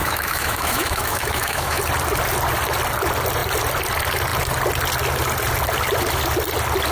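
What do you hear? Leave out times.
Water trickling and running steadily into a pond, with a low steady hum underneath and a few faint clicks and splashes.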